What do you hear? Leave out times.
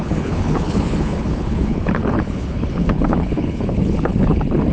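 Wind buffeting the microphone over the low rumble of a slowly moving vehicle, with irregular gusty flutters throughout.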